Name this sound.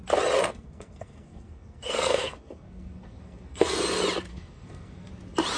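impact wrench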